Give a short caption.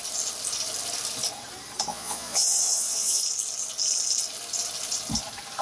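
Kitchen tap running steadily, with water being poured from a plastic cup into a pot.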